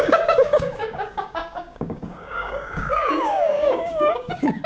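Boys laughing: a quick run of laughs over the first couple of seconds, then a long high-pitched laugh that falls in pitch about three seconds in.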